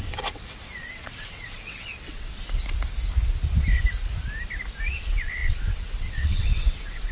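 Wild birds chirping in short phrases that rise and fall in pitch. From about two and a half seconds in, a louder, uneven low rumbling and bumping comes from a rabbit brushing against the camera set low in the grass.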